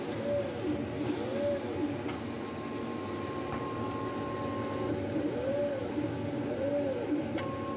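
Rhinotec vinyl cutting plotter kiss-cutting round printed sticker labels: its motors whine, rising and falling in pitch with each curve, about once a second. A steady higher whine runs for a couple of seconds midway, with a few sharp clicks.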